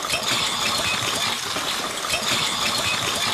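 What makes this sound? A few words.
pen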